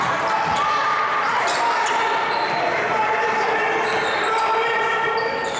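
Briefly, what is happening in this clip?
Basketball game in a gymnasium: a basketball bouncing on the hardwood floor with scattered sharp knocks, under voices of players and spectators calling out throughout, echoing in the large hall.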